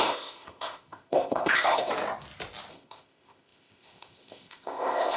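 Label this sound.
toy ball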